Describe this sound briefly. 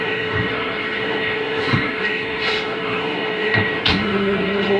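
Steady mains hum with many overtones from the homemade spot welder's 9 kW AC transformer, switched on and idling. Light knocks of metal plates and a hammer being handled on the bench.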